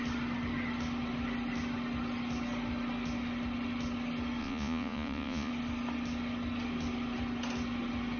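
A steady machine-like hum holding one constant low tone, with faint brief ticks and rustles on top.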